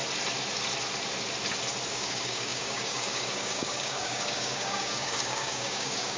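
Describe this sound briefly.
Nile perch fillets frying in hot oil.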